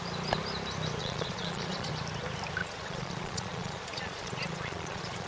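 Stream water running and trickling over the rocks of a stony burn bed: a steady wash, with faint voices in the background.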